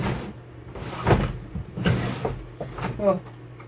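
Rummaging: short rustles and light knocks of things being moved and picked up, three or four bursts about a second apart.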